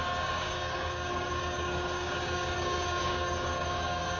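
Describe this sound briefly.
Align T-Rex 450 SE V2 electric radio-controlled helicopter hovering: a steady whine from its electric motor and gears mixed with rotor noise, the pitch wavering slightly.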